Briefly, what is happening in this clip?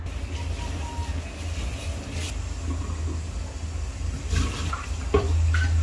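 Kitchen tap running into a stainless steel sink as a pan is rinsed under it.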